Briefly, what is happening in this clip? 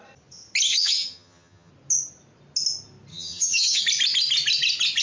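Lovebird singing.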